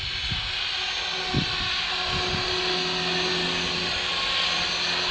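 Walkera V450D03 electric RC helicopter in flight: the motor and rotor give a steady hum that holds one pitch and comes through clearly from about halfway. Low gusts of wind thump on the microphone near the start.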